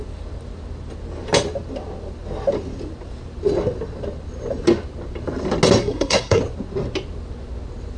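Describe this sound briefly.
Irregular metal clanks and knocks from handling a zero-turn mower's steel cutting deck and frame, coming in clusters with quieter pauses between.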